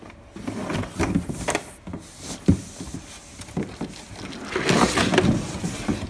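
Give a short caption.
Cardboard box scraping and rustling, with scattered knocks, as a boxed steam-vacuum cleaner is lifted out and set down.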